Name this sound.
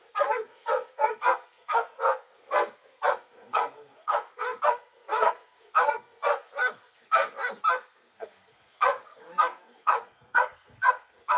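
dog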